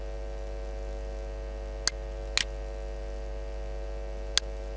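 Computer mouse clicking, a few short sharp clicks, some in quick pairs, about two seconds in and again near the end, over a steady electrical hum.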